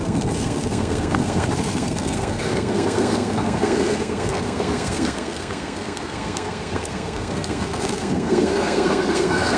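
Alpine coaster sled running down its metal rail track, a continuous rumble of wheels on the rails that eases a little in the middle and picks up again toward the end as the sled speeds up.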